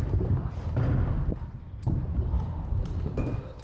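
Stunt scooter's wheels rolling over wooden skatepark ramps, a continuous low rumble, with several sharp knocks about a second apart as the deck and wheels hit and land on the ramp surfaces.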